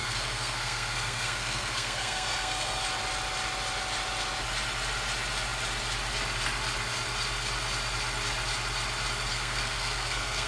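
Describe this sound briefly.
Steady hiss over a low electrical hum, the noise floor of an old film-to-tape transfer, with no train sounds.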